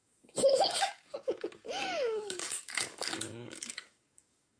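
A girl laughing for a few seconds, with light clicks from clear plastic toy packaging being handled.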